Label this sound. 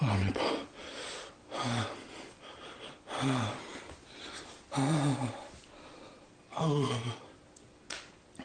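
breathing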